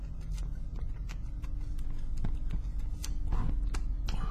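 Puffing on a cigar: small, irregular lip smacks and clicks as the smoke is drawn in, over a steady low hum.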